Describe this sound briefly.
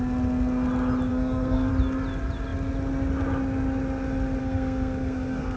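Radio-controlled model airplane's motor and propeller droning steadily at a distance, one even pitch throughout.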